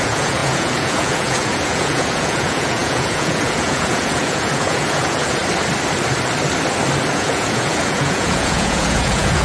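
Mountain stream running steadily over a small rocky cascade into a pool: an even rush of water.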